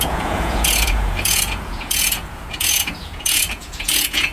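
Ratchet wrench worked back and forth on a bolt, its pawl clicking in a short burst on each return stroke, about six strokes at a steady pace of roughly three every two seconds.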